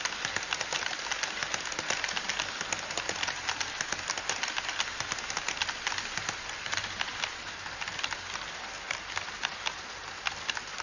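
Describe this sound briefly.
HO scale model trains running on KATO Unitrack: a rapid, steady clatter of wheels clicking over the track.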